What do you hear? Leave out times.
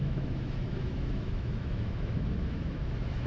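Car cabin noise while driving on a wet street: a steady low engine and road rumble with the hiss of tyres on wet pavement.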